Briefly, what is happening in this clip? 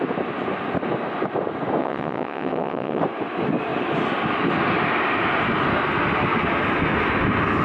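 Boeing 737-300 freighter's CFM56-3 turbofan engines running at taxi power.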